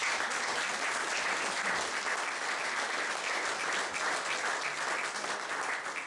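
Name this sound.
audience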